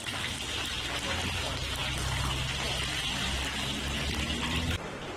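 Fish frying in hot oil in a wok, a steady loud sizzle with a low hum underneath; both cut off suddenly near the end.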